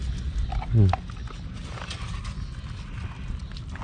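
A puppy with mange gives one short, rising yelp about a second in while being doused with herbal medicine water.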